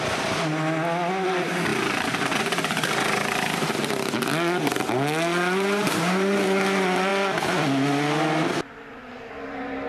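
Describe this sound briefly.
Rally cars at full effort on a tarmac stage, passing one after another, their engines revving up and dropping back over and over through gear changes and braking for corners.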